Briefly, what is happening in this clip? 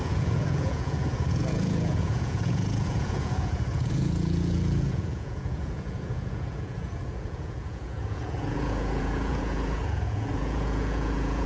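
Motor scooter riding along a street, heard from a handlebar-mounted microphone: its engine runs under a low road and wind rumble that swells and fades, with other motorbikes and cars passing.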